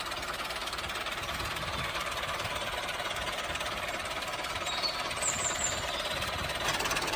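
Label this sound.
tractor engine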